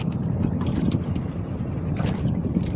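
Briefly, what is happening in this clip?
Wind rumbling steadily on the microphone aboard a small outrigger boat on choppy water, with faint light knocks and rustles from handling fish in a plastic sack.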